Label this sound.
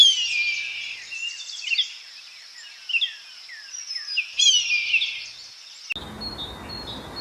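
hawk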